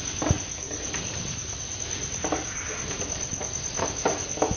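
A whiteboard duster wiping the board in a handful of short, irregular rubbing strokes, over a cricket's steady high trill.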